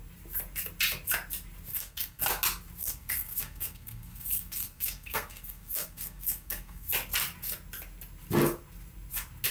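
A deck of tarot cards being shuffled by hand: a quick, irregular run of crisp card riffles and slaps, with two louder knocks, one near the start and a stronger one about eight seconds in.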